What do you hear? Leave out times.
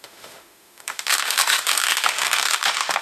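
A Funko Pop cardboard window box and its clear plastic insert being handled and opened, with dense crinkling and clicking of plastic and cardboard in two long bouts with a short pause between.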